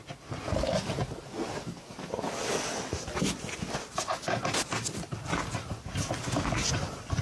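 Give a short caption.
Scattered small clicks, taps and rustles of hands fitting the mounting pieces of a Nicro solar deck vent into place.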